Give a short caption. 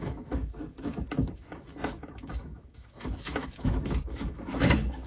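Insulated electrical wire being pushed up through a crowded breaker panel, scraping and rustling against the other wires and the metal box, with scattered light clicks.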